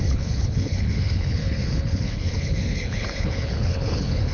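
Jet ski engine running steadily at low speed, under heavy wind buffeting on the microphone.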